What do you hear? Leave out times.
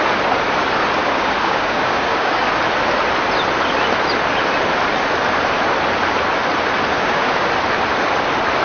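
Sierra Nevada mountain creek flowing: a steady, even rush of water.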